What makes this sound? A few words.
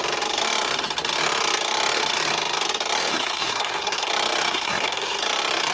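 power tool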